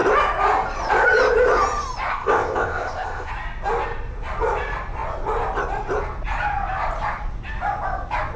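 Several dogs barking and yipping in a kennel block, short overlapping calls one after another.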